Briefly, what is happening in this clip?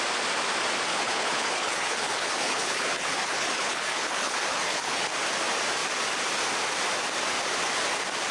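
Steady rush of a waterfall pouring into a stream, a continuous even wash of water noise.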